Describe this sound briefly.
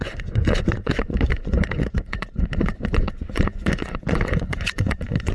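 Labrador retriever running and panting across grass, heard from a camera strapped at its collar: constant knocking, rubbing and jostling noise from the mount.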